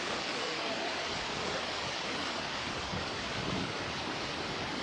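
Steady rush of wind over the microphone and water along a moving cruise boat, an even noise with no breaks.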